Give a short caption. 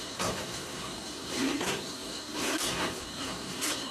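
Electric flexible-shaft drain rodder running with a steady motor whine.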